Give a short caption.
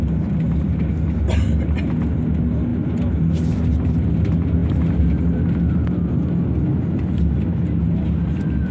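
Low, steady drone of a moving vehicle's engine and road noise, heard from on board.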